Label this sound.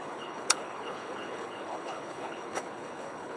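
ambience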